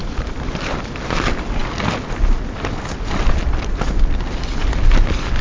berlin: friedelstraße - the city, the country & me: motorbike cover
motorbike cover flapping in the wind
the city, the country & me: february 1, 2013
1 February 2013, 02:54